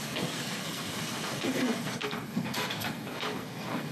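Sliced mushrooms sizzling in a frying pan, with a wooden spoon stirring and knocking against the pan several times.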